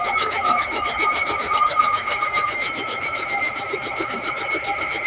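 Tractor-driven toka (chaff cutter) running, its blades chopping green fodder as it is fed in, with a fast, even rhythm of cutting strokes over a steady mechanical whine.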